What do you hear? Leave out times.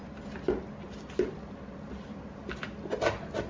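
Chef's knife slicing an onion on a cutting board: a few single knocks.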